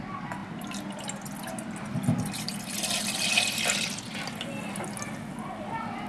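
Milk poured from a jug into a nonstick saucepan: splashing into the empty pan, loudest about two and a half to three and a half seconds in, then thinning to a trickle and drips.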